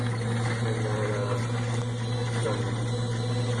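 3D-printed bevel gearbox on a 3D printer running with a steady low hum, its gears lubricated with olive oil and still breaking in.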